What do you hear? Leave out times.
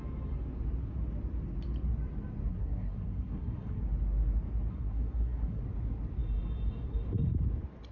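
Steady low background rumble with a faint hiss.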